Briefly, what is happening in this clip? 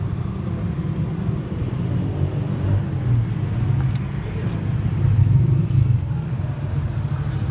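Steady low background rumble, with a few faint clicks of a butcher's knife cutting around a beef shank on a wooden chopping block.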